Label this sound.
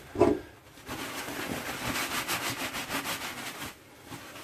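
paper towel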